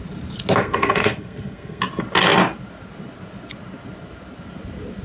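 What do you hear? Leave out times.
Washi tape being drawn off its roll and cut with small scissors: a faint rustle.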